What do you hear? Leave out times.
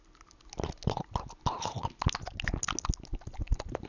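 ASMR mouth sounds right up against a microphone: a run of irregular wet clicks, pops and lip smacks.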